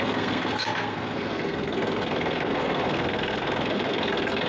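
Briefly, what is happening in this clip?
Compact tractor engine running as the tractor drives.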